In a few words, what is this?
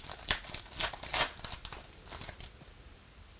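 card pack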